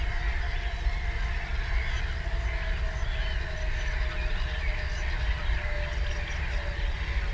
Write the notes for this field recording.
cries of all kinds of birds, the city, the country & me: june 29, 2015